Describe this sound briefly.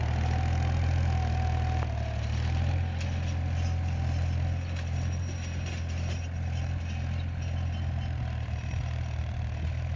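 Massey Ferguson 245 DI tractor's diesel engine running steadily under load while pulling a tined cultivator, fading as the tractor moves away.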